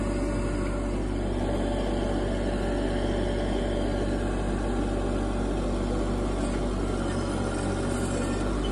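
Tym T264 compact tractor's diesel engine running steadily at an even pace while it works the front loader.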